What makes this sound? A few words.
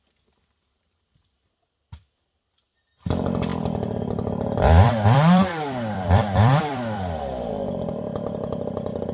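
chainsaw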